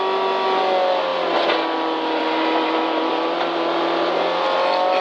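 Toyota Corolla rally car's engine heard from inside the cabin, running hard at high revs, its note stepping in pitch a few times.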